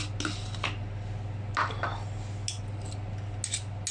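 A metal spoon scraping and tapping against a plastic cheese tub, in a few scattered clicks and scrapes, over a steady low hum.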